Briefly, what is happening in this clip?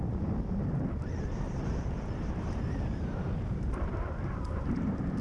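Wind buffeting the microphone on a moving bicycle: a loud, steady low rumble that flutters in level, with a few faint clicks.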